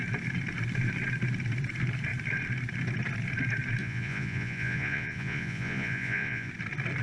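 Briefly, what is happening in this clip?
Steady rush and splashing of shallow stream water as riders wade through it on foot, pushing mountain bikes along the stream bed.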